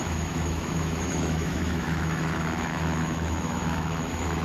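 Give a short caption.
Several military helicopters flying low past.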